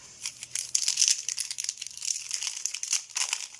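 Yu-Gi-Oh booster pack's foil wrapper crinkling in quick irregular crackles as it is handled and torn open.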